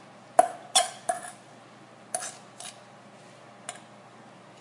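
A stainless steel mixing bowl knocked and clinked about six times, each knock ringing briefly, as fruit pie filling is emptied out of it into the pie shell. Three loud knocks come close together in the first second and a half, then softer ones.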